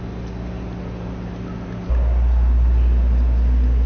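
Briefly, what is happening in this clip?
Steady machine-like hum holding several fixed pitches.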